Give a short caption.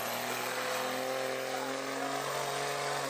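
Pickup truck engine at full throttle, dragging a weight-transfer pulling sled down the track.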